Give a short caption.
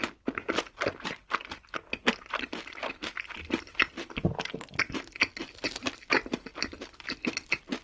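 Close-miked crunching and chewing of sauce-coated Korean fried chicken, a dense run of crackly bites with a couple of short pauses.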